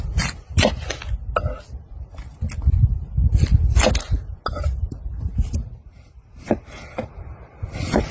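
A cleaver cutting through a whole onion on a wooden cutting board. Each stroke ends in a sharp knock of the blade on the board, five of them loud, with quieter crisp cuts in between.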